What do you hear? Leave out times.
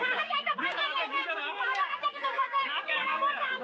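Several men talking over one another in a crowd, overlapping chatter with no one voice clear.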